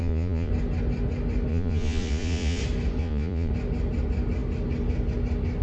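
Night insects chirping in a steady rhythm, about five pulses a second, over a low steady rumble and hum. A brief hiss rises over them about one and a half seconds in and lasts about a second.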